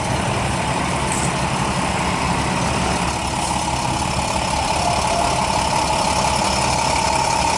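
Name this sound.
truck engine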